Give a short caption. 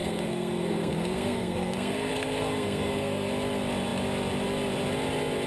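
Sport mod race car's V8 engine heard from inside the cockpit at racing speed.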